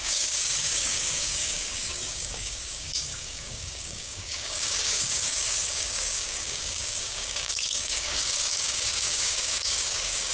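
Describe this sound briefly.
Battered pieces deep-frying in hot oil in a wok: a steady sizzle full of small crackles.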